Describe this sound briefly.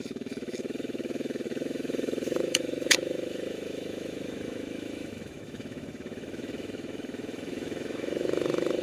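KTM 690 Enduro R's single-cylinder four-stroke engine running on a trail ride, the revs swelling and easing off.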